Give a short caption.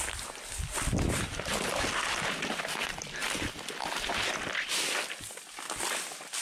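Footsteps through dry grass and brush.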